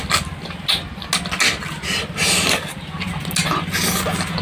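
Close mouth sounds of a person eating snail curry and rice by hand: wet lip smacks and chewing clicks, the sharpest about one and a half seconds in, with a short breathy suck around halfway. A faint steady low hum runs underneath.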